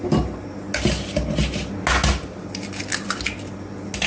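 An egg knocked twice against the rim of a ceramic bowl and cracked open, with lighter clicks of shell and hands around it.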